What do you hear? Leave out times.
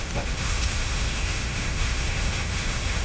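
Rooster clucking a few times, with scattered short clicks over a steady low rumble.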